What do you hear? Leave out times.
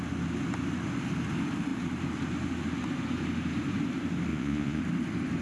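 Rice combine harvesters running steadily while cutting, a continuous engine and threshing drone with no change in pace.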